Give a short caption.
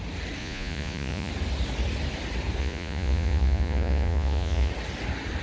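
Street traffic noise.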